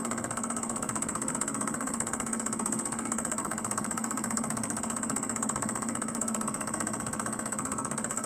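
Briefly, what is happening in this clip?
Small homemade Stirling engine, with a Pyrex test-tube hot end and an aluminum displacer, running steadily. Its piston and linkage make a quiet, fast, even mechanical beat.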